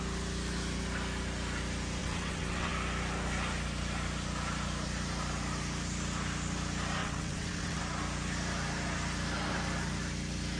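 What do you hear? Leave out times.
Pressure washer spraying a steady jet of water over a pickup's painted steel hood and grille: a continuous hissing spray over a steady engine hum.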